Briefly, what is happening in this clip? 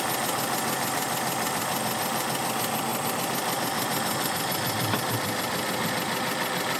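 Porsche 912's air-cooled flat-four engine running steadily, heard close up at the crankshaft pulley and fan belt.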